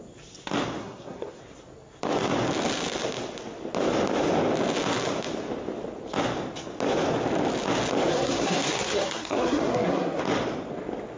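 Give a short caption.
Firework barrage cake (42-shot) firing its shots: a couple of small pops.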